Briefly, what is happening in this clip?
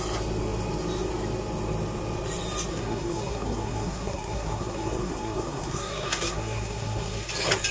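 Tractor engine running steadily, heard from inside the cab.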